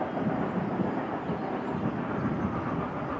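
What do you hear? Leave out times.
Steady noise of a steam train working in the distance, likely 2-8-0 steam locomotive #734, with no clear exhaust beat.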